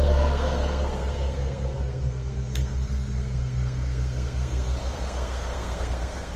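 A motor vehicle's engine running close by, a low steady drone that fades away over the last couple of seconds. A single sharp click a little under three seconds in.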